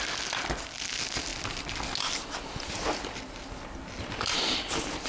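An UPPAbaby Vista stroller seat being set onto its frame adapters: a couple of sharp plastic clicks, then a brief rustle of handling about four and a half seconds in.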